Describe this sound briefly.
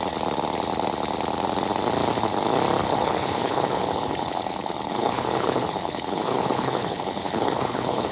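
Miniature inline four-cylinder model engine of a brass crawler tractor running fast with a high, rapid buzz.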